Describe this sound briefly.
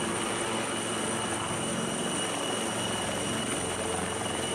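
Westland Lynx AH9A military helicopter hovering low and moving slowly past at close range: the twin turboshaft engines give a steady high-pitched whine over the loud, dense noise of the main and tail rotors.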